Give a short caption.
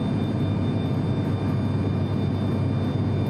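In-cabin drone of a high-wing turboprop airliner in flight, heard from a window seat beside the engine: a loud, steady rush with a strong low hum and a few faint steady whines higher up.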